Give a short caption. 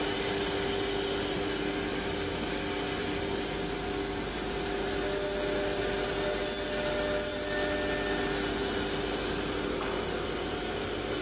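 Four-head CNC wood router running, with its spindles and dust extraction giving a steady loud machine drone and a steady hum.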